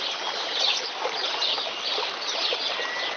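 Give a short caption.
Steady running water, like a babbling stream, with a few short bird chirps now and then.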